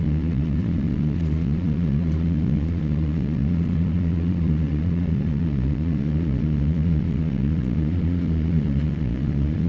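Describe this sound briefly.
Airbus A350-900 cabin noise during the climb after takeoff: the steady low roar of its Rolls-Royce Trent XWB engines and the airflow, with a constant hum underneath, heard from a seat inside the cabin.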